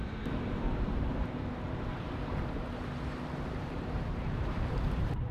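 Motorboat engines running, with heavy wind buffeting the microphone and some surf noise. The engine note steps up about half a second in, and the sound changes abruptly near the end.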